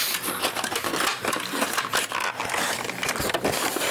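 Dense crackling and rustling pressed right against the microphone, a rapid run of irregular clicks: handling noise as the camera is covered and moved about.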